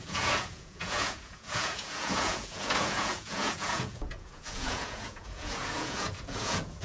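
Rhythmic scraping strokes, about two a second, across a plywood nest-box shelf as old hay and chicken droppings are cleared off it.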